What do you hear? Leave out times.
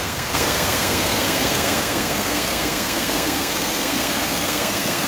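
Small mountain waterfall and cascades pouring over rock: a steady, full rushing hiss of falling water.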